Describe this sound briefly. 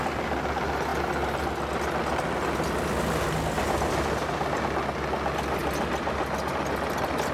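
Diesel engines of tracked mini excavators running steadily with a low hum.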